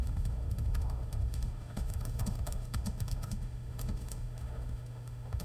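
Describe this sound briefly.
Typing on a computer keyboard: irregular key clicks over a steady low hum.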